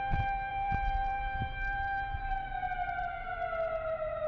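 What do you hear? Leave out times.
Federal Signal 2001-130 outdoor warning siren sounding a tornado warning.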